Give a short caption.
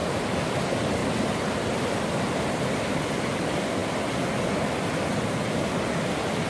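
The Cinqueta, a Pyrenean mountain river swollen with snowmelt, rushing over rocks and rapids. The white water makes a loud, steady rush.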